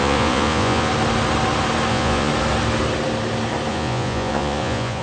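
Nissan Caravan idling with the air conditioning running on a fresh refrigerant charge: a steady hum of engine and condenser fan with a constant low tone.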